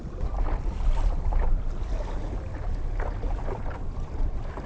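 Small waves lapping and slapping against the hull of a pedal kayak, with irregular little splashes. Wind buffets the microphone with a steady low rumble.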